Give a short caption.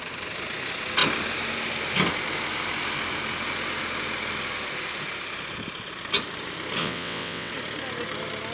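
Massey Ferguson 385 tractor's diesel engine running hard under load as it tries to pull a trolley of wrapped alfalfa bales that is stuck.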